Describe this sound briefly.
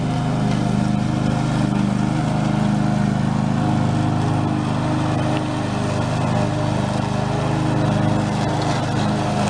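Husqvarna ride-on lawn mower's engine running steadily under load while its deck cuts long grass.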